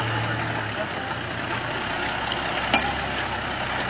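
A motor engine running steadily. A low hum fades out about a second in, and there is a short sharp tick about three seconds in.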